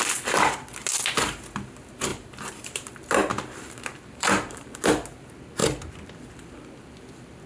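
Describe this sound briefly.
Cloud cream slime being pressed, squished and stretched by hand, giving irregular sticky crackles and pops.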